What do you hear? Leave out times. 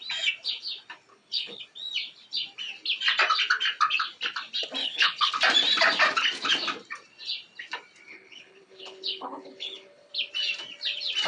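Young chickens on a roost peeping and chirping in short, quickly repeated calls.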